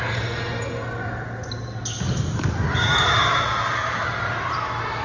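Echoing gymnasium sound during a volleyball match: sharp court noises from the ball and shoes on the hardwood floor, with players' and spectators' voices swelling about two and a half seconds in.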